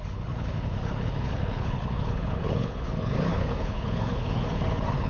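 Aprilia Tuono 660's parallel-twin engine running as the motorcycle rolls off at low speed, its pitch rising and falling gently about halfway through, over a steady low rumble on the helmet camera.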